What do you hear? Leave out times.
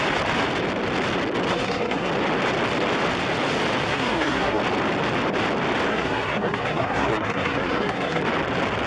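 Strong storm wind blowing steadily across the microphone, an even rushing noise with no breaks.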